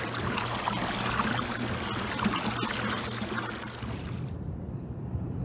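Dense patter of falling rain that cuts off suddenly about four and a half seconds in, leaving only a faint low background.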